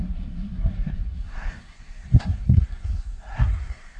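A few soft footsteps and knocks on the ground in front of the tent, the clearest about two and a half seconds in, over a faint low rumble.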